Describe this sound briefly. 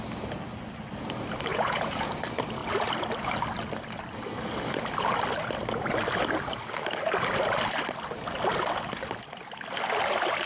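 Legs wading through shallow, calm seawater.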